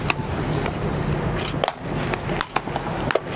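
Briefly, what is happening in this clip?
Baseballs smacking into leather gloves during catch play.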